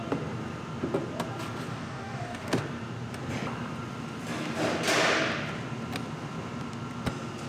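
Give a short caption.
Food-factory kitchen noise.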